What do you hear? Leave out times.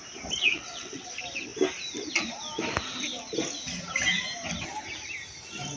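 Birds chirping in short, scattered calls over faint outdoor background noise, with a few light clicks.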